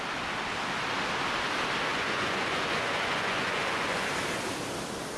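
Ocean surf: one long wash of breaking waves that swells and then fades away.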